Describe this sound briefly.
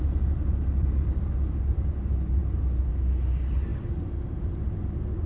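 Car cabin noise while driving: a steady low engine and road rumble heard from inside the car.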